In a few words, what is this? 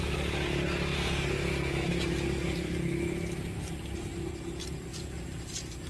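vehicle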